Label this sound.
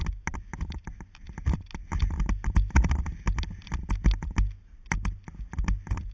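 wind noise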